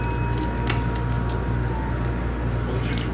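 Handling noise from a trading card in a rigid plastic holder: short scratchy rubs and light clicks as the holder is moved and gripped, the loudest cluster near the end, over a steady low electrical hum.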